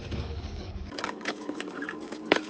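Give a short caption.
A large cardboard shipping box being opened by hand: packing tape cut and torn, and cardboard flaps scraped and pulled back, with several sharp crackles.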